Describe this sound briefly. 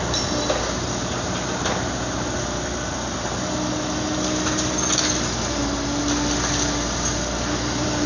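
Liebherr 924 crawler excavator working a demolition grab: its diesel engine runs steadily while a hydraulic hum steps up and down in pitch as the arm moves.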